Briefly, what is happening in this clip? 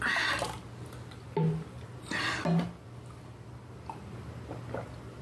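A person drinking juice from a glass.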